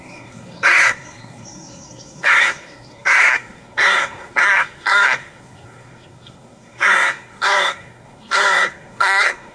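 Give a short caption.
Rook cawing: about twenty short caws in uneven runs, some in quick clusters.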